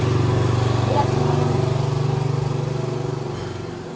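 A motor vehicle engine running at a steady low pitch, fading away in the last half second or so.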